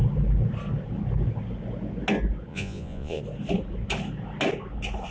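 Metal ladle clanking and scraping against a steel wok as fried rice is stir-fried, a series of sharp strikes starting about one and a half seconds in, over a steady low rumble.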